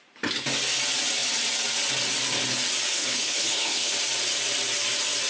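Tap water running steadily into a stainless steel kitchen sink, starting about half a second in.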